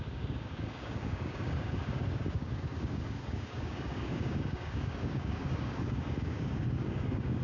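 Wind buffeting the microphone of a moving motorcycle: a loud, steady low rumble with the bike's running and road noise underneath.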